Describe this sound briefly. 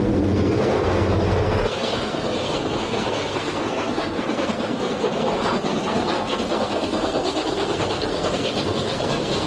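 Diesel-led passenger train passing close, its locomotive's steady drone loud.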